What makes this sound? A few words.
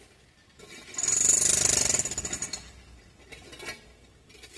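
jackhammer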